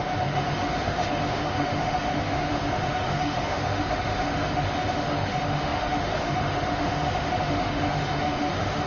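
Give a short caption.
A steady mechanical drone with a constant hum, unchanging throughout; no blast or impact stands out.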